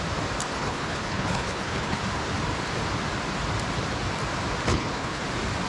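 Steady rush of a stream's flowing water, with a few faint clicks and one short knock about four and a half seconds in.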